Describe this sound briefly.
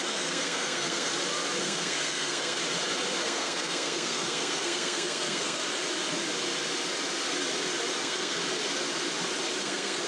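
Ol49 steam locomotive standing with a steady hiss of escaping steam, and voices murmuring in the background.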